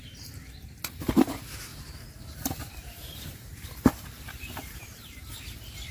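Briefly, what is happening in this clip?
Sharp hollow knocks of a plastic bucket being set down on dry mud and big caught fish being dropped into it: four or five knocks.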